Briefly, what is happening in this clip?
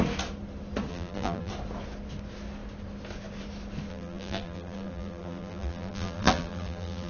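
Scattered knocks, clicks and rustles of hands at work as the sheet-metal boiler housing and fibreglass insulation are fitted around the boiler of an RV absorption-fridge cooling unit.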